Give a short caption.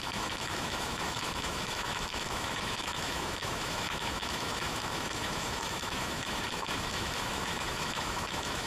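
Continuous underwater crackling and clicking, picked up through a GoPro's waterproof housing resting on a rocky, kelp-covered seabed.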